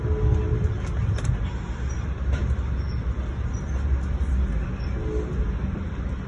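Passenger train car rolling along, heard from inside: a steady low rumble with a few faint clicks.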